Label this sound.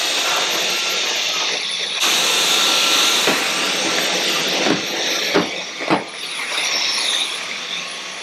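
vacuum cleaner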